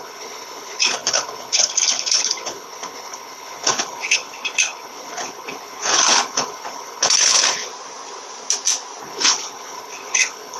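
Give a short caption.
Irregular clicks, taps and short scrapes of metal on metal as a transmission valve body is handled and worked with a screwdriver on a corrugated metal tray.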